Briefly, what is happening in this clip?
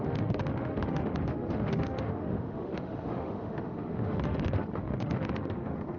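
Wind rushing and buffeting over the microphone of a phone riding on a moving motor scooter, with the vehicle's running noise underneath.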